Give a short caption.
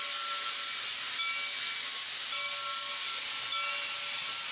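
Reading & Northern 425, a 4-6-2 Pacific steam locomotive, starting a train.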